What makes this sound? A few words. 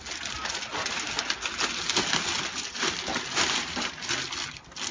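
plastic bag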